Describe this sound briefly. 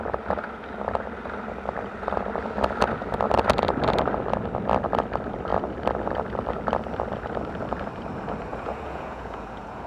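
Bicycle rolling over cobblestone paving: a steady rumble from the tyres.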